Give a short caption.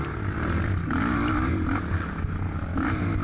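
Sport ATV engine running hard, its pitch repeatedly rising and falling as it revs up and backs off, with rattling and knocks from the quad bouncing over rough dirt, heard from on board the machine.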